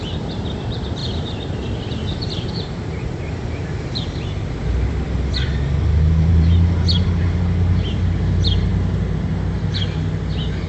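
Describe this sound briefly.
Small birds chirping in short, repeated notes over a steady low rumble of street traffic.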